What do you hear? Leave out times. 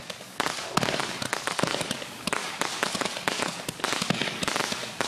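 Blazin BF004 Comet Cannon Roman candle firing shot after shot, each launch a thump, with a dense crackle from the crackling comet tails.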